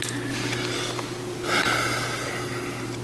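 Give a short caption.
Pocket knife working on a wooden bow-drill fire board: a quick run of about nine sharp clicks of the blade cutting into the wood.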